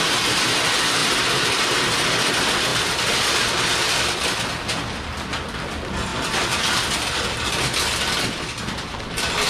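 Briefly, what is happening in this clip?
Wood pellets pouring from a bag into the hopper of a Pit Boss Pro Series upright pellet smoker.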